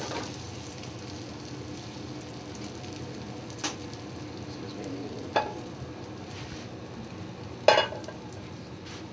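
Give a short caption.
Floured halibut pieces sizzling in a very hot frying pan, the sizzle swelling louder in spells as pieces are laid in and turned.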